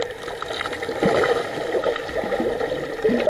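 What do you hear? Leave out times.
Muffled underwater gurgling and bubbling of a swimmer moving through pool water, heard through a submerged action camera, with a steady faint hum and a few sharp clicks.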